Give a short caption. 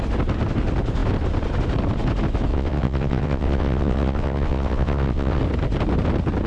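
Bell UH-1 Huey helicopter in flight, heard from inside the cabin: loud, steady turbine and rotor noise with the rapid beat of its two-blade main rotor.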